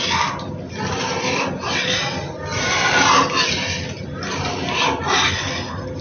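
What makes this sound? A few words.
spatula stirring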